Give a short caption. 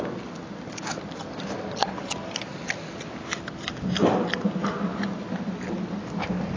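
Yellow Labrador crunching pieces of raw carrot: a string of sharp, irregular crunching clicks.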